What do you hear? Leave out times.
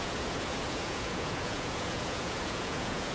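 Loud, steady wall of noise like static, made by hundreds of layered video soundtracks playing at once and blurring together.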